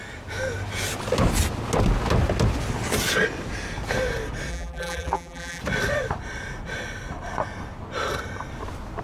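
A man sobbing and gasping in distress: ragged breaths, sniffs and short strained cries. There are a few sharp knocks about one and a half to two and a half seconds in.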